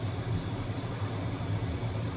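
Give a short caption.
Steady low rumble of engine and road noise inside the cabin of a Volvo XC90 B5 diesel mild hybrid cruising at about 50 km/h.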